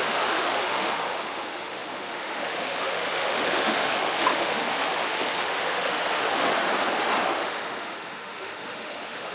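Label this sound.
waves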